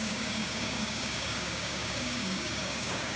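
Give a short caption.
Car-wash equipment running steadily.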